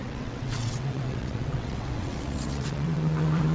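A motor engine humming steadily, its pitch stepping up about half a second in and again about two and a half seconds in as it grows louder, with a few short rustles over it.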